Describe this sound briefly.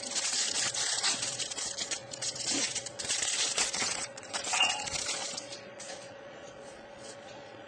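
Trading card pack wrapper crinkling and tearing as the pack is opened, with cards rustling and clicking in the hands.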